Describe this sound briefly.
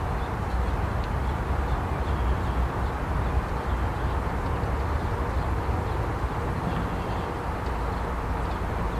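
Steady outdoor background noise with a low rumble, and faint, short, high bird chirps scattered throughout.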